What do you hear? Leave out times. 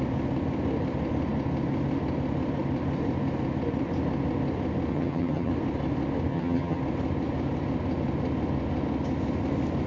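Interior sound of a NABI transit bus's Cummins ISL9 diesel engine running steadily.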